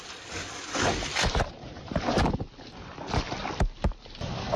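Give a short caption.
Water splashing and churning around tractors wading through a shallow river, with a constant rushing and several loud, sharp splashes close to the microphone. The sound changes abruptly in places.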